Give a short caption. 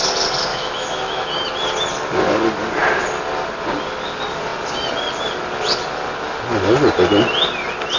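Small forest birds chirping and calling in short, high notes again and again, faint.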